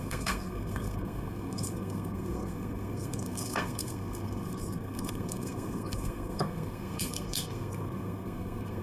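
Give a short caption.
A thin metal screwdriver clinks lightly and now and then against the IF transformer cans of a six-transistor AM radio kit board as their cores are adjusted. The clinks come singly and scattered.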